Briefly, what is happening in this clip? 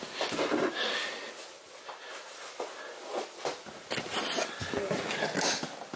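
Soft rustling and handling noise.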